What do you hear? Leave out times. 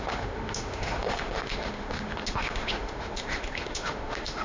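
Close-miked chewing of crunchy chicken feet in Thai-style sauce: a steady stream of sharp, crackling crunches.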